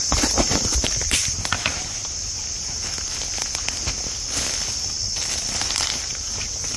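Footsteps on dry leaf litter for the first two seconds or so, then stillness. A steady high drone of insects runs underneath, and there are two sharp single clicks or snaps later on, about a second and a half apart.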